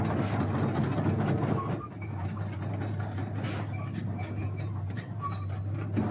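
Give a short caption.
Komatsu PC220-8 hydraulic excavator's diesel engine running under hydraulic load as the boom and bucket push the machine's tracks up off the ground, swelling louder in several long stretches.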